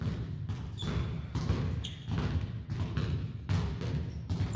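Basketball being dribbled on a hardwood gym floor, sharp bounces about twice a second, with a few short high sneaker squeaks.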